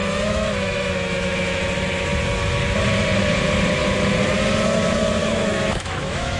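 Brushless motors and propellers of an iFlight Titan XL5 5-inch FPV quadcopter whining steadily in flight, their pitch stepping up and down with the throttle. About six seconds in the whine dips briefly, then climbs back.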